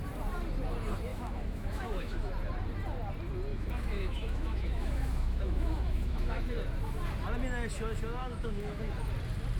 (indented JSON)
{
  "title": "West fangbang Road, Shanghai - walking in the Street",
  "date": "2013-12-03 13:43:00",
  "description": "Fair, The crowd gathered on the street, Voice chat, Traffic Sound, Binaural recording, Zoom H6+ Soundman OKM II",
  "latitude": "31.22",
  "longitude": "121.48",
  "altitude": "10",
  "timezone": "Asia/Shanghai"
}